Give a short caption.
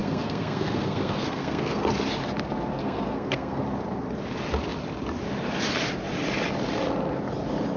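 Domestic cat purring steadily while being stroked.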